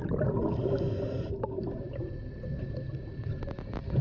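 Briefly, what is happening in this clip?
Scuba diver breathing through a regulator, heard underwater: a few short hissing inhalations and loud bubbling, rumbling exhalations.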